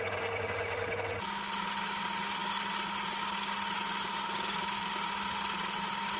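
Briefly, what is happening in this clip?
Small benchtop metal lathe switched on with a couple of clicks.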